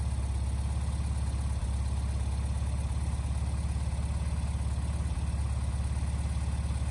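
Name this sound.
car engine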